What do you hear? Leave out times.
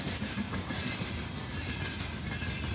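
Freight train's tank cars and wagons rolling past close by at speed.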